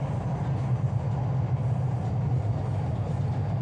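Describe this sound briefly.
Incheon Line 2 light-metro train running through a tunnel, heard from inside the front car.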